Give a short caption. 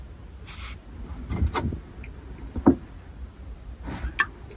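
A screw-capped drink bottle being opened, drunk from and set back on a table.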